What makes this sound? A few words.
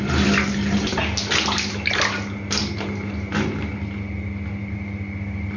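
running water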